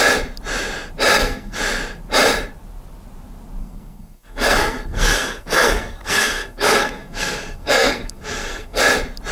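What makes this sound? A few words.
breathing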